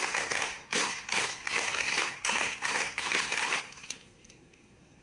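A fast, uneven run of many sharp claps and slaps that dies away about three and a half seconds in.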